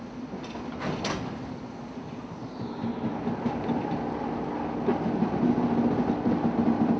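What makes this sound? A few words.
train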